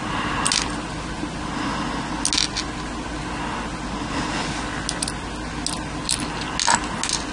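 Small brass lock driver pins clicking as they are picked up and set down on a plastic pin tray: about nine short, light clicks, a few in the first half and quicker ones in the second half.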